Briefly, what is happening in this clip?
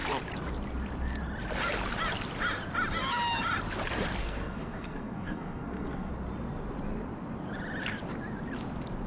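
Canada geese honking and calling on and by the water, in scattered short honks.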